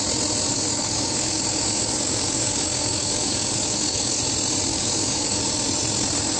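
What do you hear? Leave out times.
CNC laser cutting machine running while it cuts a part from a fibreboard sheet: a steady hiss with a low machine hum.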